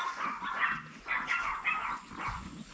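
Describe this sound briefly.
Young chihuahuas yapping and barking over and over in quick, high-pitched bursts while they tussle and harass another dog.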